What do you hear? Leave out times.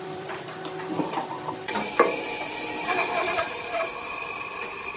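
Bandsaw running and cutting a curve through a thick softwood block.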